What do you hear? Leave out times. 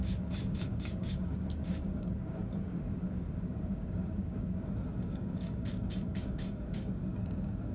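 Quick runs of hammer blows on a small steel rod on the anvil, three bursts of evenly spaced strikes with a few single knocks later, over a steady low hum.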